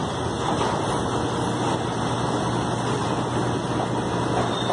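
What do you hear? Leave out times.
Steady running noise of machinery, like an engine idling, with a constant low hum and a couple of brief knocks.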